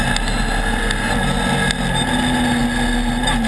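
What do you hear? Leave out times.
Off-road race buggy's engine running hard at speed, its pitch rising and falling again and again with the throttle, over steady noise from the ride.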